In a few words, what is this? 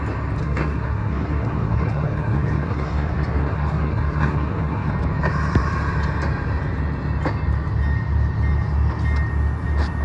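train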